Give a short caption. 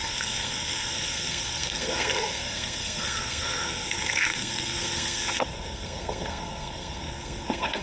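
Scattered light clicks and knocks.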